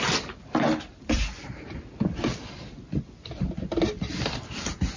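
Light handling noises from unboxing: scattered soft knocks and rustles of cardboard and plastic packaging as a hand moves around inside the box, with one louder knock about a second in.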